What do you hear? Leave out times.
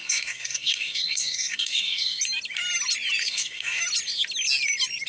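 Several small birds chirping and twittering at once, a dense, busy chorus of short high calls.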